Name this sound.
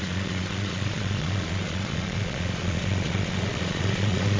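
motor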